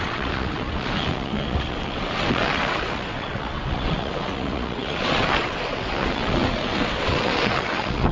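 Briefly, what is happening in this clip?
Storm wind from a hurricane buffeting the microphone with a steady low rumble.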